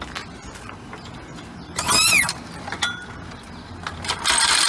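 Car being let down off a hydraulic floor jack onto stiff, cut-down coil springs: light mechanical clicks, a loud creaking squeal with wavering pitch about two seconds in, and a loud scraping rush near the end as the car settles.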